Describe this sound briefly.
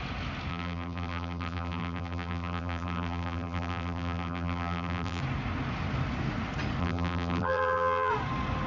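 Four V/Line T-class diesel-electric locomotives hauling a train of oil tank wagons, their engine drone and the wheel rumble growing steadily louder.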